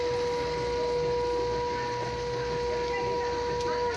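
A conch shell (shankha) blown in one long, steady note that stops near the end, with people talking around it.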